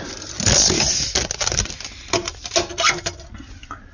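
Handling noise: a short rustle, then a scatter of light clicks and taps, as an extended steel tape measure and the camera are moved from one benchtop drill press to the other.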